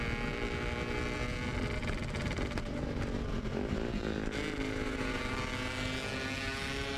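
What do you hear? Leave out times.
Yamaha RX-King 135 cc two-stroke single-cylinder engine running hard at speed. Its pitch climbs and falls with throttle and gear changes.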